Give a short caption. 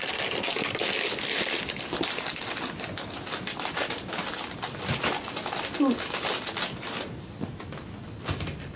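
Shiny black foil wrapper of a blind-box vinyl mini figure crinkling as a child's hands open and handle it.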